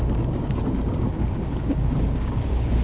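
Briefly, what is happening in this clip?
Inside a car driving on a wet road in heavy rain: a steady low rumble of engine and tyres.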